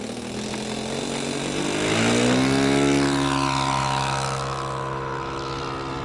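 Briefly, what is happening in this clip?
Engine and propeller of a radio-controlled Ju 87 Stuka scale model plane.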